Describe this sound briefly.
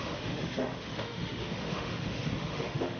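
Hailstones pelting down hard surfaces in a heavy hail storm: a loud, dense, steady clatter of countless small impacts.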